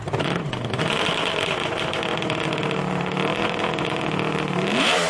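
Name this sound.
motorcycle engine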